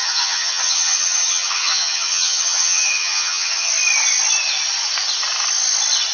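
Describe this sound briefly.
Outdoor nature ambience.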